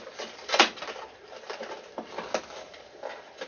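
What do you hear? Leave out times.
Plastic snack pouch being handled and opened, with scattered short crinkles and rustles.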